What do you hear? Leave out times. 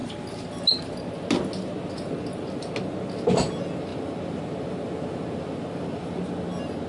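Glass-door drinks cooler being pulled open.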